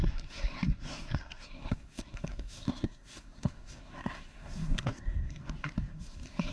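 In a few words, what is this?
footsteps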